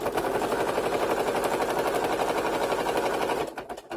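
Baby Lock Soprano sewing machine stitching at speed through two layers of fabric, a rapid, even mechanical rattle that stops near the end, followed by a few lighter clicks.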